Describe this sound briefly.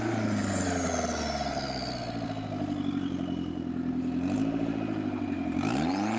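Off-road buggy's engine revved hard over and over as it climbs a steep dirt gully.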